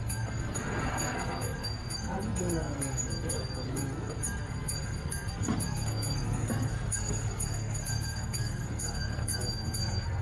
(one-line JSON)
{"title": "Clifton, Louisville, KY, USA - Ringing (Michael)", "date": "2013-11-19 16:00:00", "description": "A man (Michael) ringing a bell and talking to people at the entrance of a supermarket amid shopping carts and cars.\nRecorded on a Zoom H4n.", "latitude": "38.26", "longitude": "-85.70", "altitude": "142", "timezone": "America/Kentucky/Louisville"}